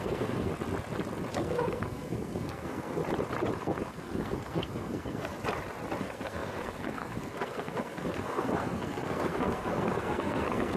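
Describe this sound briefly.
Wind buffeting the microphone on a moving mountain bike, over the crunch of tyres rolling on loose gravel and the frame and parts rattling with dense small clicks.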